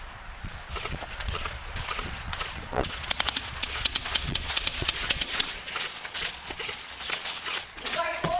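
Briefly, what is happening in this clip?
Airsoft guns firing bursts of rapid shots in several volleys.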